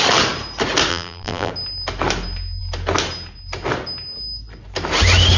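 Metal clicks and knocks as a socket and extension are worked onto the crankshaft nut of a small single-cylinder ATV engine. About five seconds in, a power tool spins the engine over through that nut, with a low hum and a whine that rises and then holds. The engine does not fire, because the ignition has not yet been switched on.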